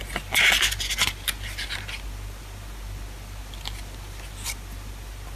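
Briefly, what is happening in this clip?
Pages of a paper CD booklet being turned by hand.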